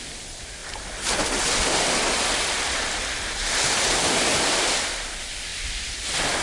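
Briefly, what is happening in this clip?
Sea waves washing onto a beach.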